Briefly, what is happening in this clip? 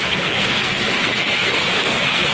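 Shallow mountain stream running over rocks, a steady rushing of water.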